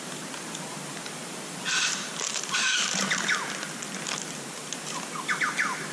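Crinkling and clicking as a campfire is being lit from kindling and corn chips, in a burst about one and a half seconds in that lasts over a second, followed by a few short chirps near the end.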